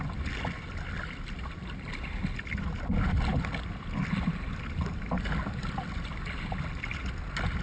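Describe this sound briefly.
Choppy water slapping and splashing against a kayak's bow as it moves through waves, with a low rumble of wind on the microphone.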